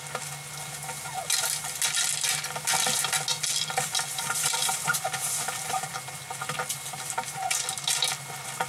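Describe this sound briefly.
Osceola wild turkeys pecking and scratching at feed on a hard feeder pad: clusters of small sharp clicks and scrabbling over a faint steady hum.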